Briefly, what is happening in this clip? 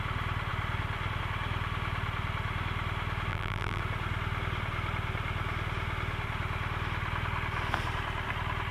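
BMW R1200RT's flat-twin boxer engine running steadily at low revs as the motorcycle creeps into a parking bay.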